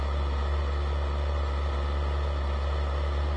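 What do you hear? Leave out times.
A car's engine.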